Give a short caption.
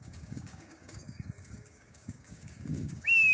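A pigeon keeper's whistle to his flock in flight.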